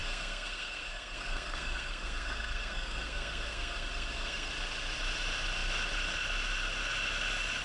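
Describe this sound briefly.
Racing kart's small single-cylinder engine (270 cc class) running hard, heard onboard from the kart itself, with a steady low rumble of wind and vibration on the microphone.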